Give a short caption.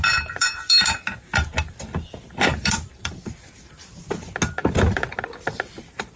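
Steel crankcase splitter tool clinking and ringing as it is handled and fitted to a chainsaw crankcase.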